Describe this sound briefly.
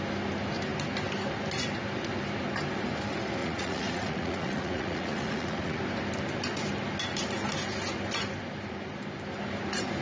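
Oil sizzling steadily in a stainless steel frying pan as tofu pieces and squid-paste balls fry, with scattered sharp clicks and scrapes of a metal spatula against the pan. A steady low hum runs underneath.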